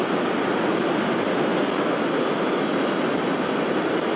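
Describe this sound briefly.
Steady rush of wind and road noise from a motorcycle riding at highway speed, heard from the rider's camera.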